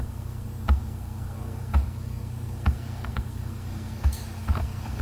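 Computer mouse clicking about once a second, a few clicks coming in quick pairs, over a faint steady low hum.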